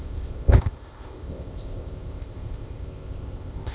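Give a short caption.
Boat engine running steadily.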